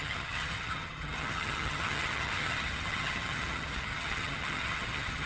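Wind buffeting the microphone and water rushing and splashing under a fast-towed inner tube crossing lake chop: a steady rushing noise with a heavy low rumble.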